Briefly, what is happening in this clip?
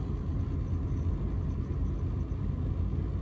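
Steady low rumble of engine and tyre noise heard inside a vehicle cruising at highway speed.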